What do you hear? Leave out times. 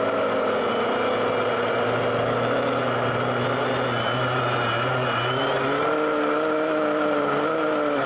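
A drone's electric motors and propellers, picked up by its onboard camera. They run loud and steady as a whine and buzz of several tones that waver up and down in pitch as the motor speed changes, over a steady hiss.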